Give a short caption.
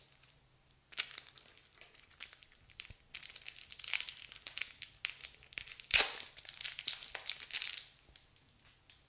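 Thin plastic wrappers crinkling and tearing as small pieces of clay are unwrapped by hand, in three spells with short pauses between them.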